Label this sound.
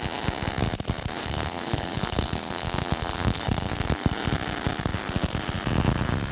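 welder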